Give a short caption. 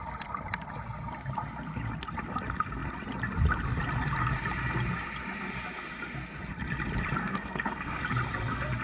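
Underwater sound of a scuba diver's regulator breathing.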